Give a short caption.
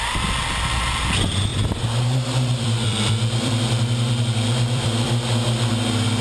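Parrot AR.Drone quadcopter's four motors and propellers running close to the microphone.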